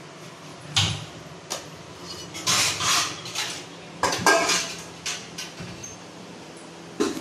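Kitchen dishes and utensils clattering and knocking as they are handled and set down: a series of separate sharp knocks and rattles, some in quick clusters.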